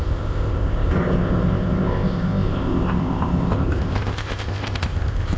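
Steady rumble of wind and tyre noise from a bicycle ride. A steady hum runs for a couple of seconds and drops slightly in pitch near its end. Scattered clicks and crunches follow in the last seconds.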